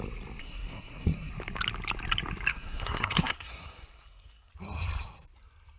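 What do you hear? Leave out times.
Underwater water noise through a camera housing as a freediver ascends: a steady rushing and gurgling with scattered clicks.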